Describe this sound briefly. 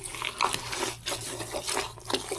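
Wet anthill-soil mud being worked by hand for a cooking stove: irregular wet slaps, pats and scrapes, with brief voices in the background.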